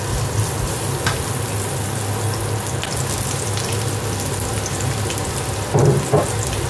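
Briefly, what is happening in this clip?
Sliced onions frying in hot oil in a nonstick pan, with a steady sizzle as they are stirred with a wooden spatula.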